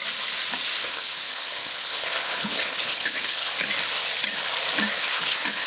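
Oil sizzling in an iron wok as a metal wok spatula scrapes and stirs ginger, pickled chillies and chilli bean paste being stir-fried. A steady hiss with regular scraping strokes of the spatula.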